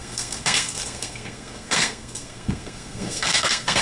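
Hands handling a paper dollar bill and small objects on a felt-covered table: a few short rustles and a light knock, over a steady low electrical hum.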